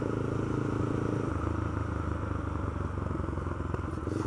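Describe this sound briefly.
Honda CB300's single-cylinder engine running under way at low town speed, its note shifting up and down several times as the throttle and gears change.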